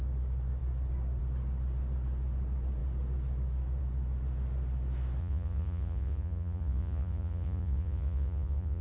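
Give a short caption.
Boat engine running steadily underway: a deep, even drone with a low hum that never changes.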